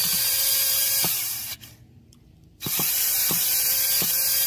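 Electric starter spinning a Traxxas T-Maxx 3.3's nitro engine over without it firing: a steady whine with regular knocks. It stops for about a second, then starts cranking again.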